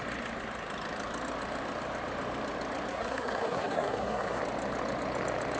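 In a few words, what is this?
aircraft engine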